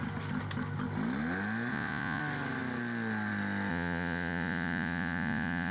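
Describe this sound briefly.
Portable fire pump's engine running unevenly.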